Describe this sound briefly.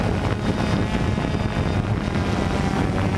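DJI Phantom 2 quadcopter's motors and propellers buzzing steadily in flight, heard from the camera mounted on the drone, with wind on the microphone.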